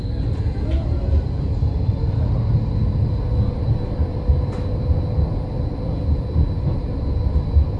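Electric tram running on street rails, a continuous low rumble of wheels on track with a steady whine over it.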